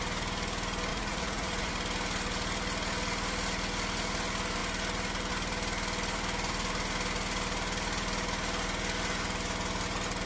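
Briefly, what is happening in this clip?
Small stationary engine running steadily, driving a belt-driven water-well drilling rig.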